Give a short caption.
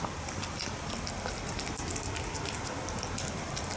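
A cat eating soft flaked tuna from a plate: faint, irregular wet chewing and lapping clicks, with a few sharper clicks now and then.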